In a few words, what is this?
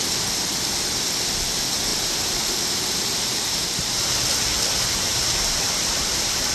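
rain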